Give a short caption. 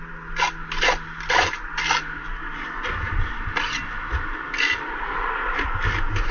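A run of short, irregular scrapes of a bricklayer's steel trowel working mortar against brick and the spot board, about seven strokes.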